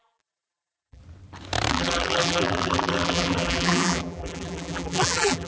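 A zipper pulled in one long stroke of about two and a half seconds, starting over a second in. It is followed by a quieter steady hiss.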